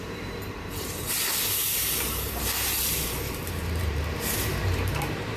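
Hot butter tadka with asafoetida and dried red chillies poured from a ladle into cooked dal, sizzling in two bursts, about a second in and again around three seconds.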